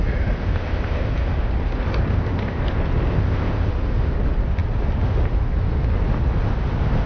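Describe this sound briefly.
Wind buffeting the microphone of a mountain bike in motion, with steady tyre noise on a dirt trail and scattered faint clicks and rattles.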